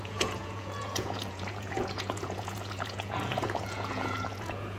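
Mustard gravy of a hilsa fish curry simmering in a pan, bubbling with a scatter of small pops and spits, over a steady low hum.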